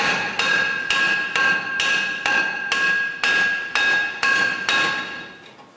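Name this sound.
hammer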